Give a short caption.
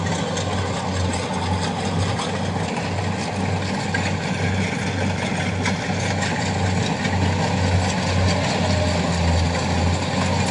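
Kubota DC70 Plus combine harvester's diesel engine running steadily with a low throb, growing slightly louder as the machine approaches. It is labouring in sticky mud that loads the engine heavily.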